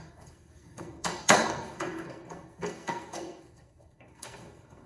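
A bolt holding a snowblower skid shoe being tightened with a hand tool: irregular clicks and knocks of metal against the plastic housing, the loudest about one and a half seconds in.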